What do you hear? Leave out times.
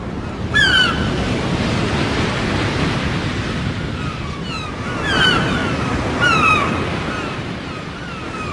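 Gulls calling.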